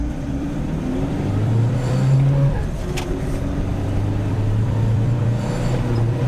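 A van's engine accelerating away from a standstill. It climbs in pitch, drops with a gear change about two and a half seconds in, then pulls steadily upward again through the next gear.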